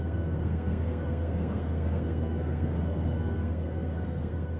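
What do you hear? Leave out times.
A steady low droning hum with a faint hiss above it, unchanging in pitch and level.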